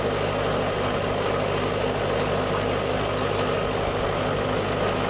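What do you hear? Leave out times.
LS XR4040 compact tractor's three-cylinder diesel engine idling steadily.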